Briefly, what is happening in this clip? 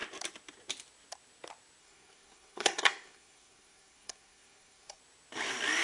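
Plastic blender jar and lid knocking and clicking as they are fitted in place, a series of separate sharp knocks.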